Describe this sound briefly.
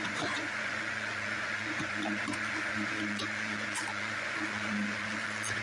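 Cardboard shipping box being handled and its flaps pulled open by hand: scattered light clicks and taps.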